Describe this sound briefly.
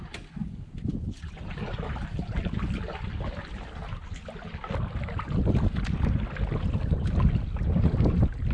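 Wind buffeting the microphone on a moving canoe, with paddle strokes splashing in the water.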